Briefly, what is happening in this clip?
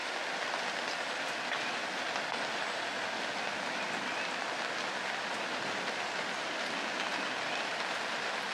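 Steady rain falling on leaves and ground, an even hiss with scattered sharper ticks of single drops.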